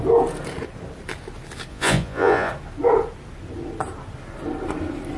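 A dog barking several times in short calls, with duct tape being pulled off the roll and torn: one sharp rip about halfway through is the loudest sound.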